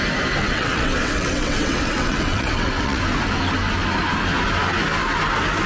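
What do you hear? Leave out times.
Road traffic.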